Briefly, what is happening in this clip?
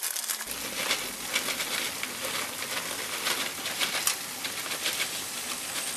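Egg, tomato and cheese omelet sizzling in a nonstick frying pan while a spatula scrapes and pushes it.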